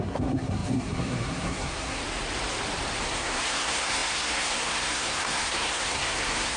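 Heavy rain pouring onto pavement as a steady, even hiss. The tail of a thunder rumble dies away in the first couple of seconds.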